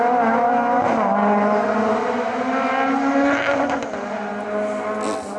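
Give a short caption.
Rally car engine at full throttle as the car passes along a tarmac special stage, revving up through the gears in repeated rising pitches that drop at each shift.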